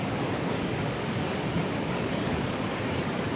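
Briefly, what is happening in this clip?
Water rushing down small waterfalls and cascades over moss-covered rocks: a steady, even rush with no breaks.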